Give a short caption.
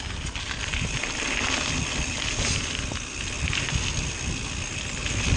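Mountain bike rolling along a dirt singletrack trail: a steady low rumble of the ride.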